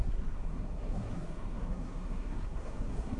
Poznan, Krolowej Jadwigi street, Maraton building - staircase
big, concrete staircase in the Maraton office building. workers going up the stairs. big, fireproof doors slamming on various floors causing immense reverberations. (roland r-07)
województwo wielkopolskie, Polska, 17 December 2019